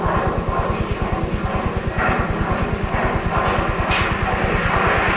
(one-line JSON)
{"title": "Maria Valeria Bridge, Sturovo-Esztergom, SK/HU", "latitude": "47.80", "longitude": "18.73", "altitude": "103", "timezone": "GMT+1"}